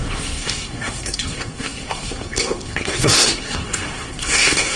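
People eating at a table: faint chewing and mouth sounds with scattered small clicks, and a short, louder rush of noise about three seconds in.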